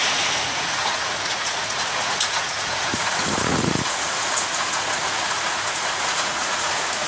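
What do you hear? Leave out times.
Heavy rain mixed with hail falling steadily, a dense hiss full of fine ticks from drops and hailstones striking surfaces.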